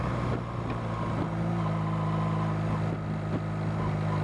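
Honda Rebel 250 motorcycle engine running steadily at low speed, its note stepping up slightly about two seconds in.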